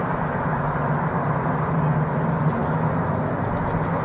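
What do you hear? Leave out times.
Peppercorn A1 Pacific steam locomotive Tornado working away in the distance: a steady low rumble.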